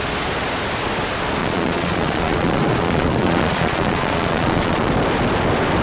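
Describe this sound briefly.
Wind and rain rushing over an onboard microphone on a superkart at racing speed on a wet track, a steady hiss that nearly buries the kart's two-stroke engine.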